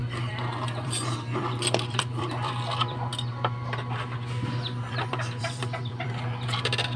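Small scattered clicks of pliers working a length of steel wire, with chickens clucking in the background over a steady low hum. A sharper click comes right at the start.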